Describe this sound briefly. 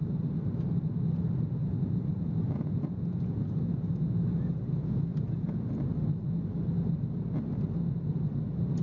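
Cabin noise of an Airbus A330-200 in cruise: a steady low drone of engines and airflow heard from inside the cabin.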